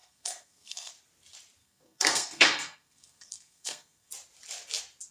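Scattered clicks, knocks and rustles of tools and parts being handled, with two louder rattling knocks a little over one and a half seconds in.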